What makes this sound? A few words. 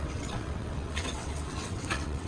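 frying egg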